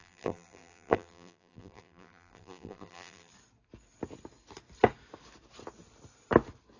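A Fantome Tarot deck being hand-shuffled: cards sliding and rustling as the two halves are worked into each other, with several sharp clacks as the cards knock together, the loudest about half a second in and near the end.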